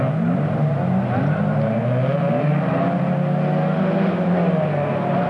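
Several folkrace cars racing together on a dirt track, their engines revving, with overlapping pitches that rise and fall as the drivers go on and off the throttle.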